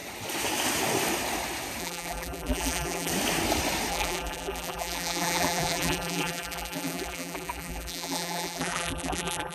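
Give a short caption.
Sea waves washing in at high tide on a large spring tide.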